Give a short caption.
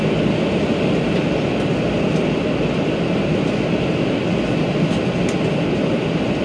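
JR West 500 series Shinkansen running at speed, heard from inside the passenger cabin: a steady rumble and rush from the wheels and the air.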